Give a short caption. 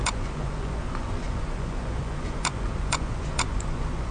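Computer mouse clicks.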